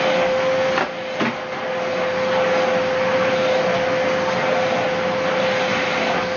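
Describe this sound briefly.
Hoover Whirlwind bagless cylinder vacuum cleaner running while its floor head is pushed over carpet: a steady motor whine over the rush of air. A few brief knocks break in along the way.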